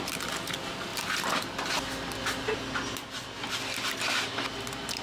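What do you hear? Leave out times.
Wet squishing with irregular sharp clicks and taps, the sound of soft bread dough being handled and worked, over a faint steady hum.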